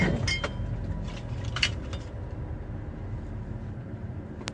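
Truck's diesel engine running at low road speed, heard from inside the cab, with a few knocks and rattles early on and one sharp click near the end.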